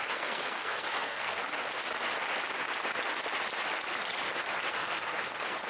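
Audience applauding steadily: the dense clapping of a concert crowd after an opera aria.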